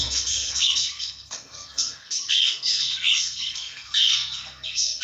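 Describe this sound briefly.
Several budgerigars chattering: a dense, continuous run of quick warbles, chirps and squawks.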